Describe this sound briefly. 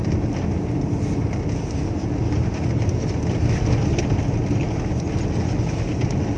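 Car cabin noise while driving: a steady low rumble of engine and tyres on the road.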